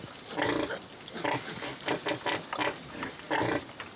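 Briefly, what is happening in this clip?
A nursing sow and her suckling piglets grunting, in short irregular sounds that come throughout.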